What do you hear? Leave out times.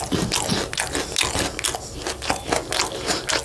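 Close-miked chewing and crunching as a man eats chicken gizzard curry with roti by hand, with many sharp wet mouth clicks and smacks.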